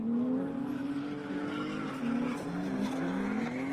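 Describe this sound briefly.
Drift cars sliding sideways: an engine revving high.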